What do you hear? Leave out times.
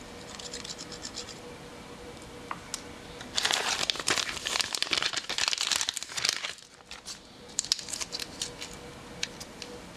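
Clear plastic zip-lock bags crinkling and rustling as they are handled, among irregular taps and scrapes of the cardboard box and its contents.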